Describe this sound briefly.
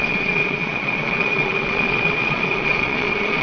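Turboprop airliner's engines running with a steady high whine over an even rumble as the plane moves along the runway.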